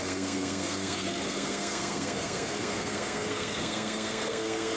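Chennai suburban electric train running slowly past the platform, heard from its open doorway: a steady motor hum with several steady tones over an even rush of noise.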